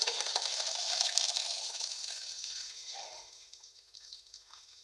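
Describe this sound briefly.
Water, with half-cooked black-eyed beans, poured from a metal pot into a metal sieve, splashing and draining steadily.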